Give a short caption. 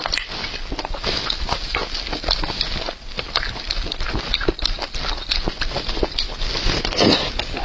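Close-miked eating of red-braised beef bone marrow: biting and chewing in many short bursts, with small sharp clicks scattered through.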